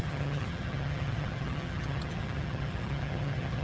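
1996 Cadillac Fleetwood Brougham's 5.7-litre 350 V8 idling, a low, even exhaust note with nothing unusual in it.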